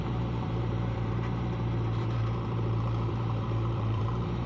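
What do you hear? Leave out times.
Heavy diesel engine running steadily, without revving.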